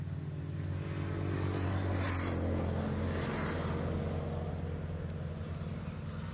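A motor engine running steadily with a low hum, growing louder about one and a half to two and a half seconds in and then easing off.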